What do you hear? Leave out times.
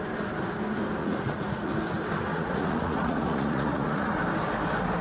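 A model railway locomotive hauling a log wagon along the track: a steady running whirr with fine clicking from the wheels on the rails, growing louder as it comes closer.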